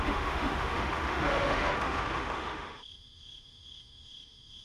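Battery-powered toy train running on plastic track, a loud steady mechanical whirr and rattle that cuts off suddenly about two and a half seconds in. After the cut comes a much quieter background with a regular high chirping.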